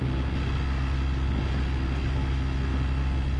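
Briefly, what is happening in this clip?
Catalina 25 sailboat's motor running steadily under way, a constant low hum with no change in speed.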